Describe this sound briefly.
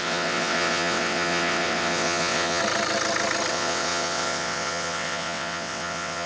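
Renault 1.5 dCi (K9K) four-cylinder turbodiesel idling with the bonnet open, an even, steady diesel clatter.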